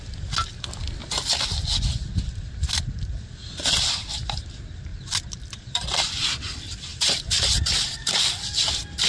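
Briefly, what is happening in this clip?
Steel trowel scraping and scooping cement mortar in a metal pan and working it onto concrete blocks: a string of short, irregular scrapes and clinks.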